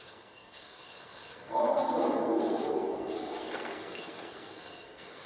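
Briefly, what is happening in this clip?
Aerosol spray-paint can hissing in strokes of varying length, with short breaks between them, as letters are sprayed onto a tiled wall.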